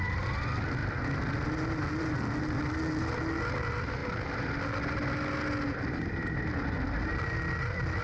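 Dirt-track race car's V8 engine running hard at race speed, heard from inside the cockpit over heavy road and wind noise. The engine note falls a little midway and climbs again through the turns.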